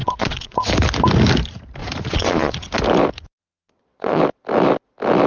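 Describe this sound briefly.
Dry leaf crunching and crackling in dense, irregular bursts as it is crushed and torn.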